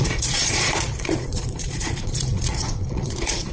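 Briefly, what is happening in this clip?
Red squirrel gnawing a large cedar-pine cone and tearing off its scales: quiet, irregular dry crunches and clicks.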